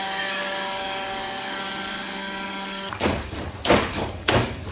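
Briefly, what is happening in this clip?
Robot vacuum cleaner running with a steady motor hum.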